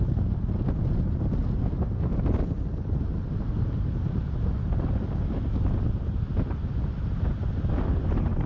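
Wind buffeting the microphone over the steady low rumble of a moving car.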